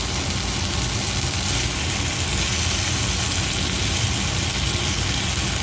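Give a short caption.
Vegetables sizzling steadily in a frying pan, over a steady low hum.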